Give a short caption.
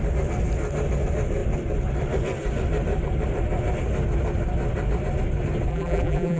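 Scroll saw running steadily, its reciprocating blade cutting through a thin wooden panel.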